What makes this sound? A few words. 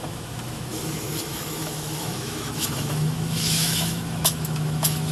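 truck engine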